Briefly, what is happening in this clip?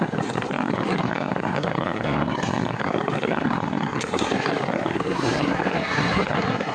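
Wind rushing over the microphone of a moving bicycle, a steady rush with constant rapid crackling.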